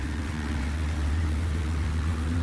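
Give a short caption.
A pickup truck's engine running steadily as it drives through floodwater, over the rushing and splashing of the water. The engine sound swells as the truck passes.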